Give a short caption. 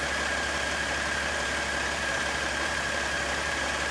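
1998 Caterpillar C12 inline-six diesel engine starting and settling into a steady idle.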